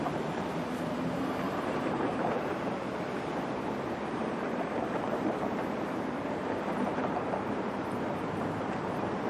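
City street traffic: cars driving through an intersection, a steady unbroken mix of engine and tyre noise.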